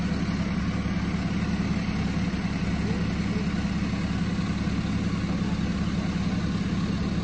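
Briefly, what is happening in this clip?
Flatbed tow truck's engine idling with a steady, even drone.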